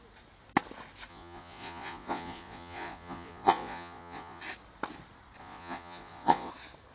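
Tennis racket striking the ball in a baseline rally on a clay court: three loud, sharp hits about three seconds apart, with fainter knocks in between.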